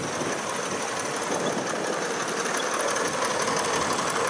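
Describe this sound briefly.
Large-scale garden model train running along a raised outdoor track.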